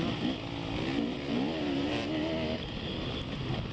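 Enduro motorcycle engines running close by, heard from on board one of the bikes, revving up and down as the bikes ride over rough mud. The pitch climbs about two seconds in and drops back near three seconds.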